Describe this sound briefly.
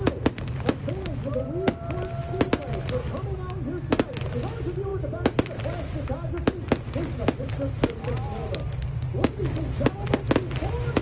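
Aerial fireworks display.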